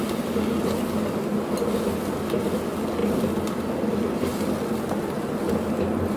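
Blended spinach and chicken sizzling gently in an aluminium pan as a wooden spatula stirs through it, with a few faint taps of the spatula against the pan. A steady buzzing hum runs underneath.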